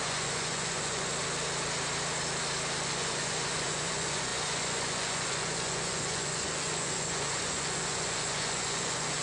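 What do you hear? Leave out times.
The 12 HP engine of a homebuilt bandsaw mill running at a steady high speed with the band blade turning.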